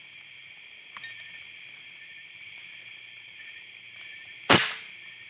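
A single sharp shot from a scoped rifle about four and a half seconds in, over a steady chorus of night insects; a faint click comes about half a second in.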